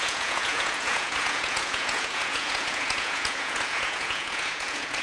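A large seated audience applauding steadily, the clapping easing off near the end.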